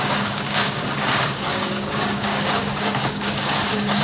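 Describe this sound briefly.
Plastic mailer bag rustling and crinkling in a run of irregular small crackles as it is handled and opened.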